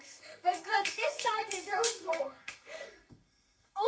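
A boy's voice making short wordless vocal sounds, mixed with several sharp hand taps.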